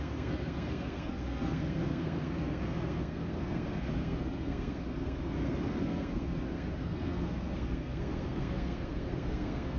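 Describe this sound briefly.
JR Shikoku KiHa 40 diesel railcar heard from inside the passenger cabin: a steady low drone and rumble of the car under way.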